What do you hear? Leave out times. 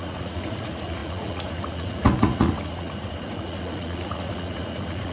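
Liver masala curry with milk bubbling and sizzling steadily as it simmers in a nonstick pan, being cooked down until the milk dries off.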